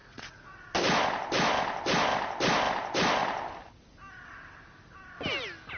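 Five pistol shots about half a second apart, each a sharp bang that dies away quickly. Near the end comes a short pitched call that slides down and then holds.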